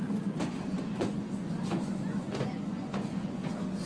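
Steady low rumble inside a double-deck Eurotunnel Le Shuttle car-carrier wagon, with light regular footsteps about one and a half a second going down the stairs to the lower deck.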